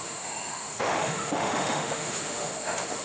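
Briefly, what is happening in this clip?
Steady high-pitched drone of insects.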